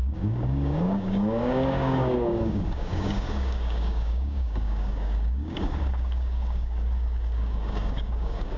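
Suzuki Vitara's engine heard from inside the cab, revving up and back down about a second in and again briefly later, over a steady deep rumble and the wash of mud thrown up against the body.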